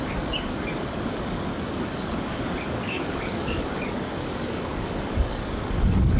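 Birds chirping in short, high calls, many times over, above a steady outdoor hiss; a louder low rumble comes in near the end.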